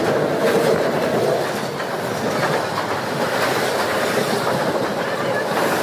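Pakistan Railways passenger train pulling into the platform: the diesel locomotive passes, then the coaches roll by close at hand, a steady rumble and rattle of wheels on track.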